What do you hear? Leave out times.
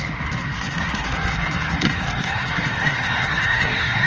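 Amtrak high-speed electric trainset passing at speed: a rushing noise with a high whine that builds to a peak, drops off suddenly.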